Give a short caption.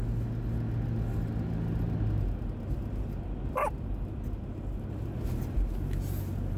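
Steady low road and engine rumble of a car driving, heard inside the cabin.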